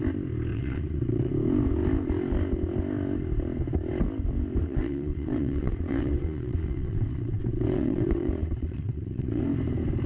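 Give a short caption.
ATV engine running under throttle, heard close up from the machine, with frequent short knocks and clatter from the chassis and suspension over the rough trail.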